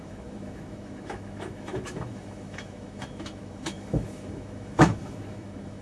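Cab of a stationary X31 Öresundståg electric train: steady low hum of onboard equipment, with a run of sharp clicks and knocks from about a second in, the loudest about four and a half seconds in.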